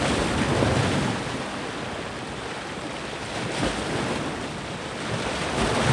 Hiddensee, Deutschland - Hiddensee - waves hitting rocks, stiff breeze
Hiddensee - waves hitting rocks, stiff breeze. [I used the Hi-MD recorder Sony MZ-NH900 with external microphone Beyerdynamic MCE 82 with windshield and fur]